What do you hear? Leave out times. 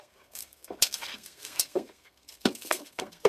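Hand work at a wood-fired clay bread oven.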